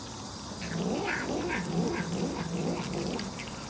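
A cat making short, repeated rising-and-falling vocal sounds, about three a second, while chewing on a morsel held in its paws, with faint clicks of chewing between them.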